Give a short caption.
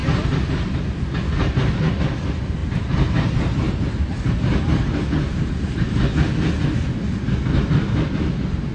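Tank cars of a freight oil train rolling past: a steady rumble with repeated clicks of the wheels passing over rail joints.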